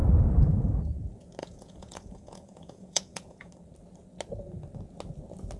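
A low rumble fades out in the first second or so. Then a wood fire burning inside a split-log rocket stove gives sparse, sharp crackles and pops at uneven intervals.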